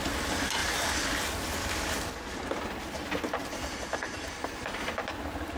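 Chicken and vegetables sizzling faintly in a frying pan as they are stirred with a spatula. From about halfway, a string of light clicks and taps as the spatula knocks against the pan.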